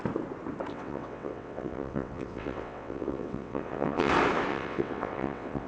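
Fireworks going off: a continuous scatter of distant pops and crackles, with one loud bang about three and a half seconds in that trails off briefly.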